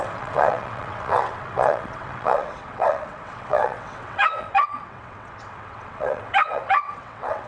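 A dog barking in a steady run, about three barks every two seconds. The barks are broken by two pairs of higher yelps near the middle, with a short pause between them.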